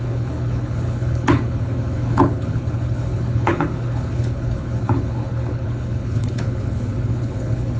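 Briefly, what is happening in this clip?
Scissors snipping thread ends and fabric edges.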